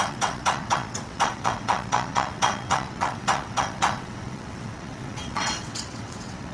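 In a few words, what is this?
hammer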